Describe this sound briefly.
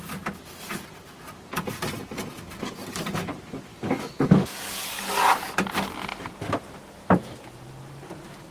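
Knocks, clicks and wooden clatter as a wooden shed door is unlocked and opened and things are handled inside the shed.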